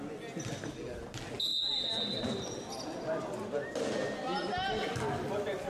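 A referee's whistle blown once, a steady high tone lasting under a second, about one and a half seconds in, signalling the serve. A volleyball is bounced on the hardwood gym floor by the server.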